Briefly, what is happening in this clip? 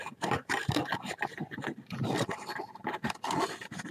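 Irregular scraping, rubbing and clicking of handling noise right at a webcam's built-in microphone as the webcam is moved and brushed against, with a scattering of sharper clicks.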